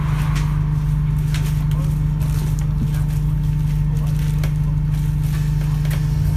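Alexander Dennis Enviro200 single-deck bus's diesel engine idling steadily at a stop: a constant low hum with a fainter steady higher tone, heard from inside the bus by the open front door.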